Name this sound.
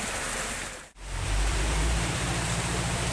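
ambient noise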